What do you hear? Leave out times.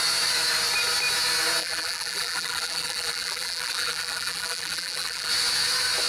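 Polaroid PL300 quadcopter hovering, its propellers and motors giving a steady high-pitched whine.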